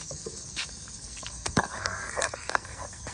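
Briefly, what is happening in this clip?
Handling noises in a car's footwell: scattered clicks, knocks and rustling as wire and floor mat are handled and moved, over a steady low rumble.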